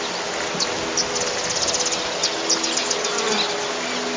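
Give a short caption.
Marsh ambience: a steady buzz of insects on several overlapping tones, with small birds calling over it in high, rapid trills and chirps.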